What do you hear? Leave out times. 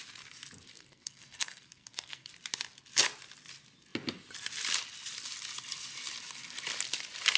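Plastic poly mailer being cut and torn open by hand, crinkling and rustling as it is pulled apart and the contents are drawn out, with a few sharp crackles along the way.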